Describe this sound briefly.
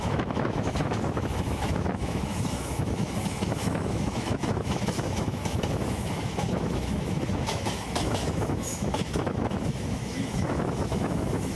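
Passenger train running, heard from an open coach window: steady wheel-and-rail rumble and rattle with wind rush.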